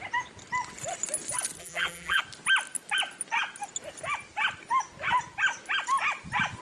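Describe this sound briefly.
A pack of scent hounds baying and yelping fast and in overlapping calls, giving tongue while chasing a hare.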